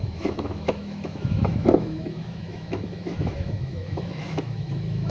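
Scattered light clicks and knocks of kitchen things being handled, over a low steady hum that grows a little near the end.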